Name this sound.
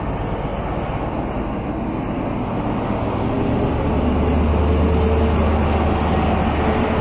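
diesel train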